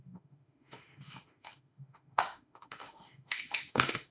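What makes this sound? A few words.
card packaging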